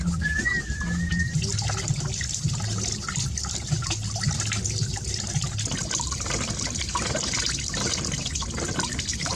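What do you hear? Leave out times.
Water pouring and splashing steadily over a small bamboo water wheel.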